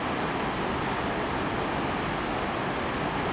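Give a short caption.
Large waterfall fed by dam outflow, a river dropping about 90 metres into churning white water: a steady, even rush of falling water.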